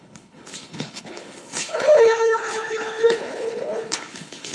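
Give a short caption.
Two long, drawn-out whining cries held at a nearly steady pitch.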